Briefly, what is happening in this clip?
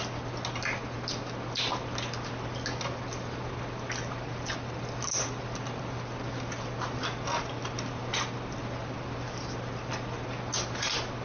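Close-miked chewing and biting of crunchy hard-shell tacos: irregular crisp crunches of the taco shell.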